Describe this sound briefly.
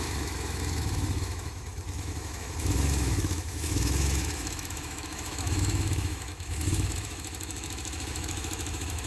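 VW Kombi van's engine idling and revving up in repeated short bursts as the van is manoeuvred back and forth to turn it around on a dirt clearing.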